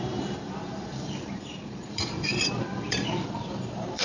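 Metal spatula clinking against a pan and a ceramic plate as a piece of fried fish is lifted out and set down. A few light clicks come in the second half, then one sharp clink near the end.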